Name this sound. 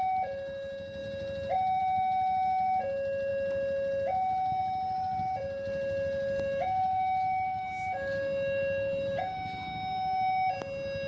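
level crossing alarm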